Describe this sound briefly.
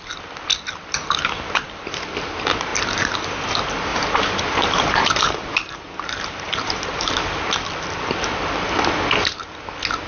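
Close-miked eating: biting and chewing fried, flour-coated chicken feet, with many sharp crunches and clicks, pausing briefly now and then between mouthfuls.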